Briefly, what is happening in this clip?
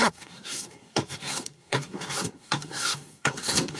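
Metal bench planes shaving rough reclaimed oak.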